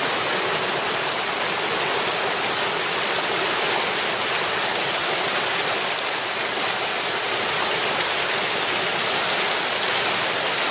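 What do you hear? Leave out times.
A shallow, rocky mountain stream running fast over stones in small rapids: a steady rush of splashing water.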